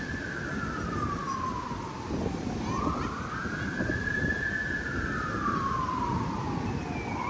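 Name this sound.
siren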